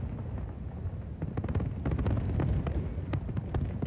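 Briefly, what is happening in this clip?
Aerial firework shells bursting in rapid, overlapping succession, a continuous barrage of sharp reports over a deep rumble.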